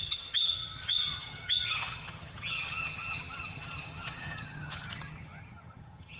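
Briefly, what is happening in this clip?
Wild birds calling.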